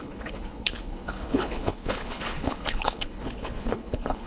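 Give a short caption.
Close-miked biting and chewing of spicy cold-dressed boneless chicken feet: a steady run of crunches and mouth clicks.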